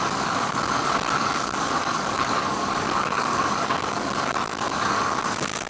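A loud, steady din of a huge flock of birds all calling at once, mixed with traffic passing on the road.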